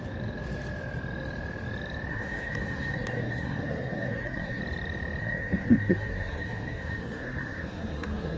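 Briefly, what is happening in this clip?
Frogs trilling: one long, steady high trill that shifts slightly in pitch a few times.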